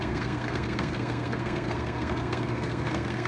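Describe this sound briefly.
Logan 10-inch metal lathe running steadily at reduced speed, its motor and gear drive humming evenly while the spindle turns an aluminum workpiece for an internal thread-cutting pass with a boring bar. One brief click sounds late on.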